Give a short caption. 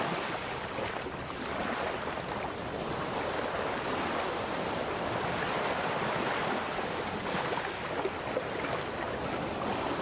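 Ocean surf breaking and washing up a beach.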